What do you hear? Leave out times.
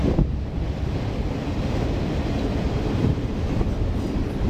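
Freight train of autorack cars rolling past close by: a steady rumble of wheels on rail, with wind buffeting the microphone.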